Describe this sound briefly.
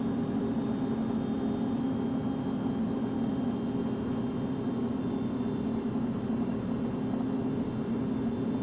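MAN NG 323 (Lion's City G) articulated bus's six-cylinder diesel engine running steadily.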